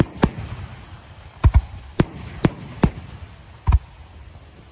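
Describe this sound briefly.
Aerial fireworks display: shells bursting with sharp bangs.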